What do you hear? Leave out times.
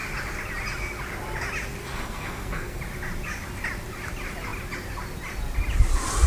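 Many birds calling and chattering at once in dense, overlapping short calls.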